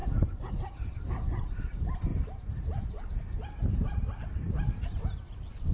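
Repeated short yelping cries from the prey animal held in a leopard's jaws, over a constant low rumble; the sound cuts off suddenly near the end.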